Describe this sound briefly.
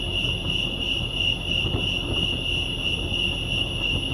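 Crickets chirping in a steady, unbroken high trill with a fast pulse, over a faint low rumble.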